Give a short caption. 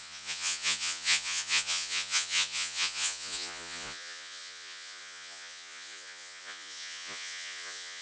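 Chicken drumsticks frying in oil in a cast-iron skillet over a campfire: a steady sizzle.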